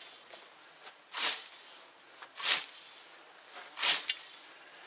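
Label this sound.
scythe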